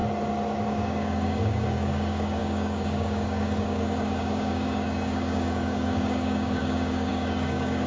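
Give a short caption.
CNC milling machine cutting a metal part with an end mill under flood coolant.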